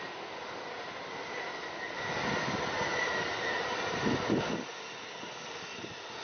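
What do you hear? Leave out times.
LNER Class 800/801 Azuma high-speed train passing at speed.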